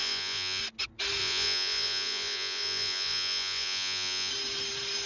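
Ryobi brushless cordless drill spinning a wire brush against a wheel hub, scrubbing the rust off: a steady motor whine over the rasp of wire bristles on metal. About half a second in it cuts out twice in quick succession, then runs on evenly.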